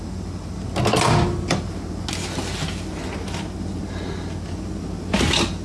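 Microwave oven being handled: a sharp clack of its door latch about a second in, then a few lighter clicks, and a short rushing noise near the end.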